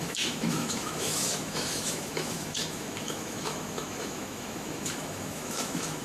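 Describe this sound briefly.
Close-up eating sounds.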